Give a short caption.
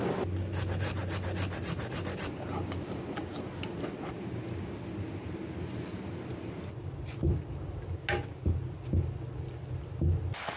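A run of short harvesting and food-preparation sounds.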